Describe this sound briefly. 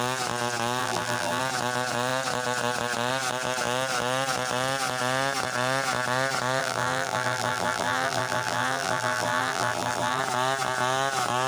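Stihl two-stroke chainsaw ripping lengthwise along a felled coconut palm trunk, milling it freehand into lumber. The engine runs at a steady pitch.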